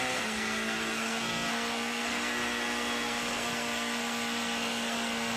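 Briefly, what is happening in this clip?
Porsche 919 Hybrid LMP1 race car's turbocharged V4 engine heard onboard.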